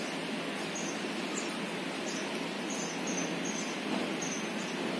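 Steady background hiss of ambient noise, with faint short high chirps recurring a few times a second.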